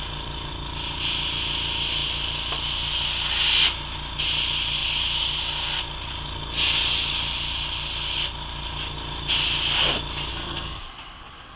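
Airbrush compressor running with a steady hum while the airbrush sprays in hissing bursts of one to three seconds, about four times as the trigger is pressed and released. The compressor hum cuts off suddenly near the end.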